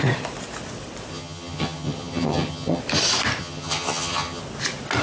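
A deck of tarot cards being shuffled by hand: scattered soft card clicks and slaps, with a brief swish of cards about two and a half seconds in.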